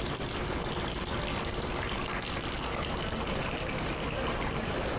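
Water running steadily from a spout into a stone hand-washing basin.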